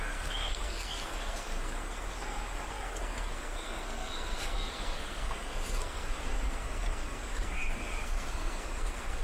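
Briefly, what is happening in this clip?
Shallow forest stream running steadily, with a person wading through the water.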